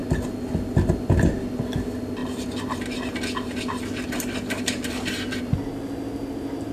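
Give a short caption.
Silicone pastry brush working around the inside of a metal muffin tin's cups: a few knocks of the brush against the tin.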